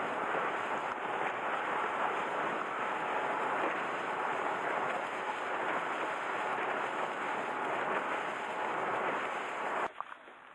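Steady rush of wind and water spray from a small fishing boat running fast over choppy sea. It cuts off abruptly about a second before the end, leaving a much quieter background with a few light clicks.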